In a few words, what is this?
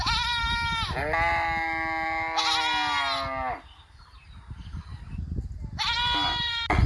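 goat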